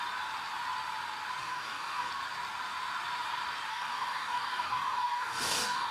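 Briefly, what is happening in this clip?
Large concert audience applauding, a steady wash of clapping.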